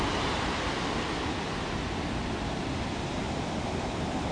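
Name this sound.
gull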